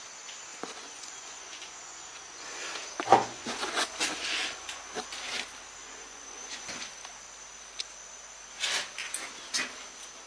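Insects chirring steadily at a high pitch, with footsteps, knocks and rustling over it; the loudest is a sharp knock about three seconds in.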